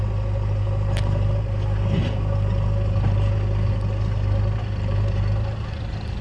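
Diesel engines of a JCB 3DX backhoe loader and a John Deere 5050D tractor running steadily as the backhoe digs and loads soil: a continuous low drone with a faint steady whine above it and a single short click about half a second in.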